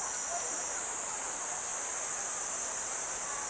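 Steady high-pitched chorus of insects trilling without a break.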